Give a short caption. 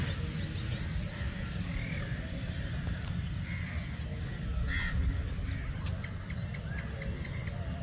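Rural outdoor ambience: a steady high drone of insects, with scattered short bird calls over a low rumble.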